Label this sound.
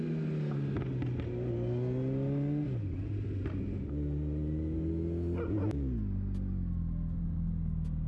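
motorcycle engine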